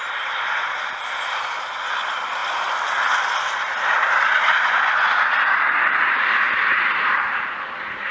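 Jet engines roaring as a formation of Snowbirds CT-114 Tutor jets with a fighter jet flies past, swelling to its loudest in the middle and then easing off. A short sharp click comes near the end.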